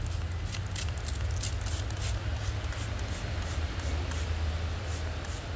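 A young parakeet flapping its wings, giving a quick run of short whooshing flutters a few times a second, over a steady low rumble of wind on the microphone.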